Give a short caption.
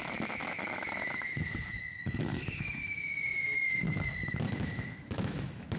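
Fireworks going off.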